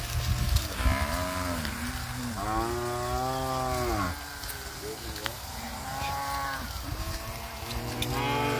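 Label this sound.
cattle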